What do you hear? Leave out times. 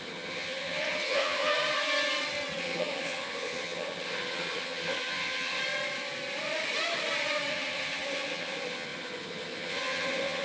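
Peakmodel mini quadcopter flying, its four small motors and propellers whining, the pitch drifting up and down as the throttle changes.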